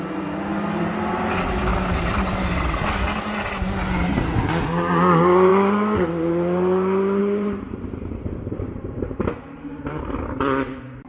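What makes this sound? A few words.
race car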